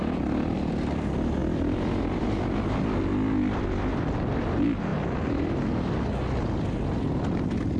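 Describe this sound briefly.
Kawasaki dirt bike engine running steadily under throttle while riding a dirt trail, heard from a camera mounted on the rider.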